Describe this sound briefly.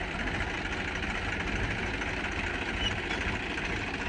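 Swaraj tractor diesel engine working under heavy load, pulling a sand-loaded trailer through wet, boggy sand.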